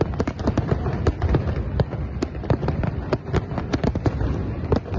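Aerial fireworks bursting in a dense barrage: many sharp bangs and cracks every second over a constant low rumble.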